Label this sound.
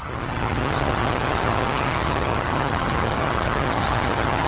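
traffic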